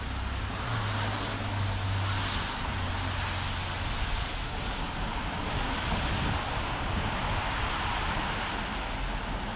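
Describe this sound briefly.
Road traffic: cars passing on a street, a steady rush of tyre and engine noise that swells and fades.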